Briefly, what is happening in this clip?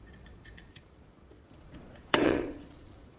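Two short sharp clicks of small parts being pressed together.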